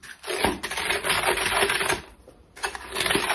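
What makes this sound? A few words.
fabric tearing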